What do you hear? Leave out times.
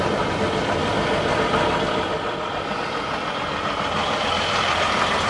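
A vehicle engine idling steadily, heard from inside a car's cabin.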